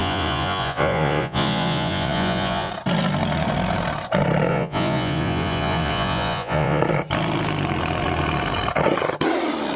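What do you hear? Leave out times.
Tigers growling and roaring while eating meat.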